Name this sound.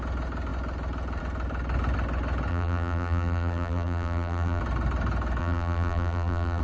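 tractor engine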